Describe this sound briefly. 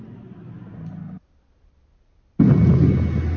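Steady hum of an Oshkosh Striker airport crash truck heard inside the cab, its tones dipping slightly in pitch.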